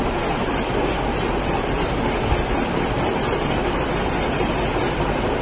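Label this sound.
pencil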